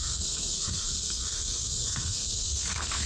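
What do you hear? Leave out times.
Evening woods ambience dominated by a steady, high insect drone.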